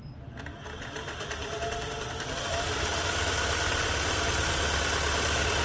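Freshly tuned-up Singer 401A sewing machine starting up about half a second in, its motor rising in pitch as it speeds up, then stitching steadily at speed through fabric while sewing a test row of a decorative stitch.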